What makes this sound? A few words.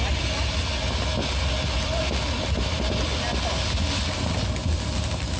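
firework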